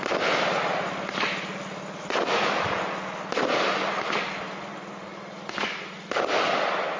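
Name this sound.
firework cake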